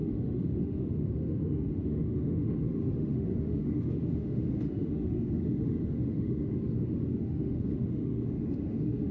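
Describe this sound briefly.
Airliner cabin noise in flight after takeoff: the jet engines and rushing air make a loud, steady, unbroken low rumble, with a faint thin steady tone above it.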